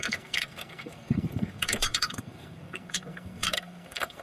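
Irregular sharp metallic clicks and clinks of a long-reach 13 mm socket on an extension bar being worked on an exhaust mounting bolt, with a handful of louder clicks spread through.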